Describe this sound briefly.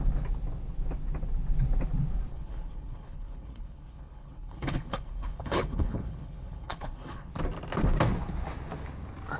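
Low rumble of the Hyundai Terracan's 3.5 V6 and tyres as the SUV drives slowly over a bumpy snowy forest track, heard from inside the cabin, with small knocks from the body and suspension.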